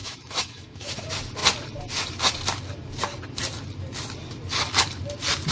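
Kitchen knife chopping cabbage by hand on a plastic cutting board: short cutting strokes about twice a second, unevenly spaced.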